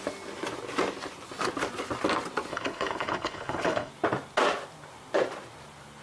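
Handling noise: irregular clicks and knocks as a cardboard air filter box is picked up and moved around the engine bay. The loudest knock comes about four and a half seconds in, and it is quiet for the last second or so.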